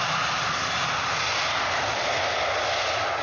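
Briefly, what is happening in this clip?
Boeing 737-800's CFM56-7B jet engines spooling up to takeoff thrust.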